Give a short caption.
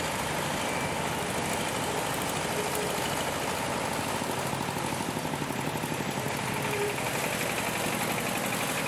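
Street traffic: old trucks and motorbikes driving past with their engines running, at a steady overall level.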